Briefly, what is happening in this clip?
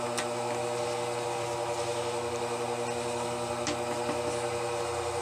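Steady electric hum of an idling Jontex industrial sewing machine's motor, left running while the needle is stopped, with light fabric handling and a couple of faint clicks.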